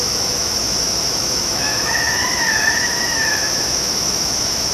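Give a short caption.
Midsummer insects droning in a steady high hiss.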